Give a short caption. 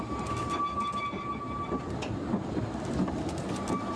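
2 ft gauge narrow-gauge train running, heard from aboard: a steady rumble of the wheels on the rails with scattered clicks over the rail joints.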